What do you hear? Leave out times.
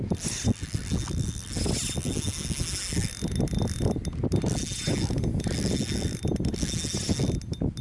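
Shimano Stradic spinning reel cranked in repeated bursts with short pauses, a mechanical whir, as a lure is retrieved.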